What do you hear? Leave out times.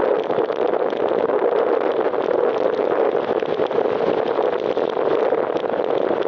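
Steady rushing riding noise from a bicycle on wet pavement: wind over the bike-mounted camera and tyre hiss on the wet road, an even hiss with no separate knocks or tones.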